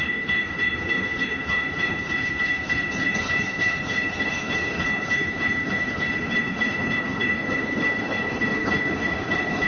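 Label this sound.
crossing bell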